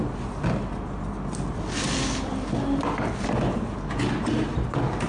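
A large cardboard toy box being handled: light knocks, taps and cardboard scraping, with a few sharper knocks in the second half.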